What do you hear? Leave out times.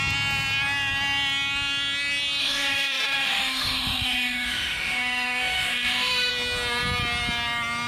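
Cox .049 Tee Dee two-stroke glow engine running at high speed in a model airplane in flight, a thin high buzz whose pitch wavers as the plane moves about the sky.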